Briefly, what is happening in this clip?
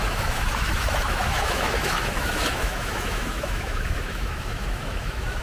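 Steady rush of the flooded Schuylkill River's muddy water, with wind buffeting the microphone.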